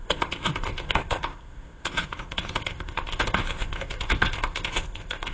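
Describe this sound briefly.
Typing on a KBDfans Tofu 60% aluminium mechanical keyboard fitted with lubed Zilent V2 silent tactile switches (62 g) on an aluminium plate, with GMK keycaps.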